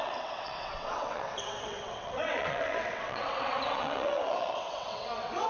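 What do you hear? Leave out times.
Basketball bouncing on a gym floor, with players and spectators shouting and chattering throughout, echoing in the large hall.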